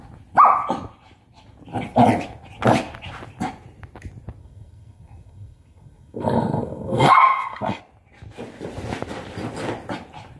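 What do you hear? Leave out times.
Shih Tzu puppy barking and growling in play: a string of short yips and growls.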